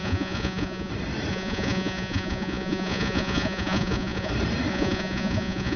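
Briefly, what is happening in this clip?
Freight train hauled by a Class 66 diesel locomotive rolling past at close range: a steady rumble with wheels clicking rhythmically over rail joints and a faint wheel squeal.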